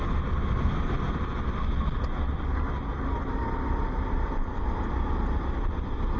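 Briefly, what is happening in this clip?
Go-kart engine running at racing speed, heard onboard over heavy wind rumble.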